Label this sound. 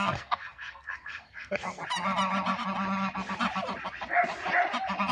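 goose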